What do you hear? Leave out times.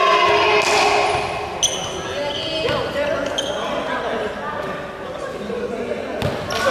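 Volleyball game in a large echoing hall: players shouting and calling out.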